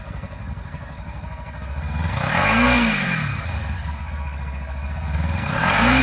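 2014 Kawasaki Ninja 300's fuel-injected, liquid-cooled twin-cylinder engine idling, blipped twice with the throttle. The revs rise and fall about two and a half seconds in and again near the end.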